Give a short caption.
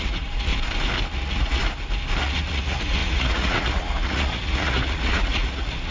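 Motorcycle riding in traffic: steady wind rush over the microphone, with engine and road noise beneath it.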